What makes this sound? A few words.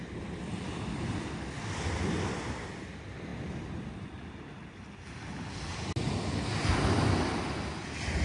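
ocean waves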